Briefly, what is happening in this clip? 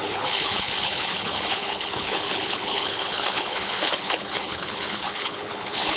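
Hoover WindTunnel upright vacuum running over shag carpet, its motor and fan holding a steady drone. Over it runs a dense crackle of dried peas, corn kernels and seed hulls rattling up into the nozzle. The high hiss of the airflow drops away briefly several times.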